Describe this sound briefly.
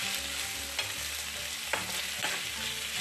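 Sliced onion, garlic and flaked salt cod sizzling in a non-stick frying pan while a spatula stirs them, with a few sharp clicks of the spatula against the pan.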